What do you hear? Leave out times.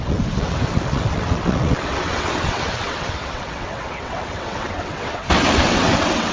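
Small waves breaking and washing up a sandy shore, with wind rumbling on the microphone.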